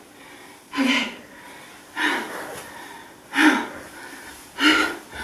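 A person's loud, breathy gasps, five of them, about one every second and a quarter.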